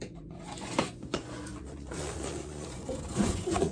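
A box cutter slitting the packing tape on a cardboard shipping box, with scraping and rustling of the cardboard and a couple of sharp knocks about a second in.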